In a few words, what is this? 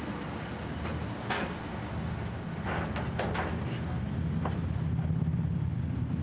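car engine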